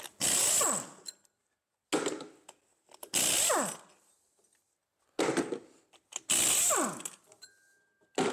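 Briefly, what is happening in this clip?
Pneumatic impact wrench undoing the flywheel bolts on an S44 engine: a string of short hammering bursts, often two close together, each ending in a falling whine as the tool spins down, with brief pauses between.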